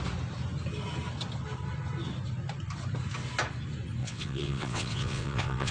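A steady low motor drone with scattered sharp clicks and clinks of hand tools working on the newly fitted car A/C compressor, one louder knock about three seconds in.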